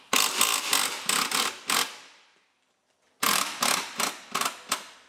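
Cordless impact wrench rattling in short, repeated bursts as it loosens and backs out crossmember bolts, in two runs with a pause of about a second between them.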